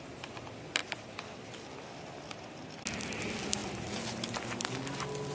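Small open fire of dry twigs and leaves crackling, with sharp pops, starting abruptly about halfway in. Before that there is only faint outdoor background with a few light ticks.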